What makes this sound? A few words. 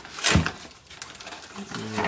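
paper packaging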